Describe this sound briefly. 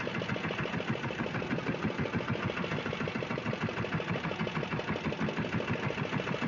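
A small fishing boat's engine running steadily at a low speed, a fast, even chugging that holds unchanged.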